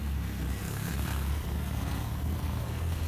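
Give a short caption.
A motorcycle engine running on a rough dirt road, with heavy wind rumble on the phone's microphone. The low rumble weakens and comes back a few times.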